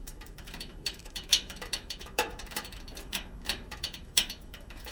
Sint-Jans-Molenbeek, Belgium - Sonorous drainpipe with snow melting in it
This sound is produced by a large fixture halfway down a thick and leaky drainpipe on an old building. It snowed the day before this sound was heard, so perhaps it is produced by something melting slowly further up the pipe? The recording was made by placing the EDIROL R09 on a ledge part-way up the pipe. A very slight high-pitched/treble-heavy trasmitted static sound is coming from further up the street, where there was a broken intercom.